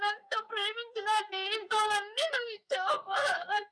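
A high-pitched voice in short, drawn-out, wavering phrases broken by brief pauses.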